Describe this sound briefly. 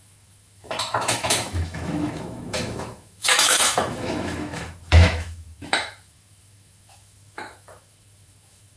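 Spoon and glass bowl clinking and scraping against a blender jar as flour is spooned into it.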